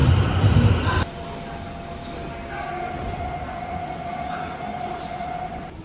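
A Nagoya Municipal Subway train rumbling loudly as it runs into the platform, cut off sharply about a second in. It gives way to the much quieter sound inside the stopped car with its doors open, where a steady tone is held for about three seconds.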